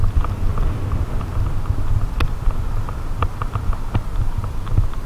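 Fatbike riding over a bumpy grass trail: a steady low rumble with irregular knocks and rattles from the bike and camera, and one sharp click about two seconds in.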